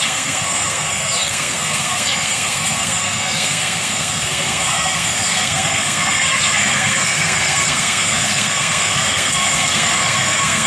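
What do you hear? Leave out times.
Motor grader's diesel engine running as it approaches, growing steadily louder.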